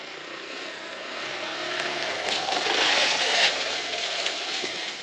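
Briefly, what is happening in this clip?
Hero XPulse 200 single-cylinder motorcycle engine running under throttle as the bike rides through undergrowth.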